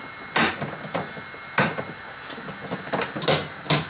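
Sharp clicks and knocks from the folding handle of a Ryobi 40-volt lawnmower being set up and locked into place: four of them, the loudest about half a second in.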